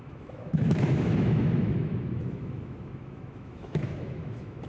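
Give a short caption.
Heavy thuds of a body slamming onto a wrestling mat as an aikido partner is thrown and takes breakfalls, about eight impacts that echo around a large gym.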